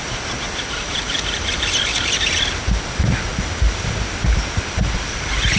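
Wind buffeting the microphone: irregular low thumps starting about halfway through, after a brief faint hiss.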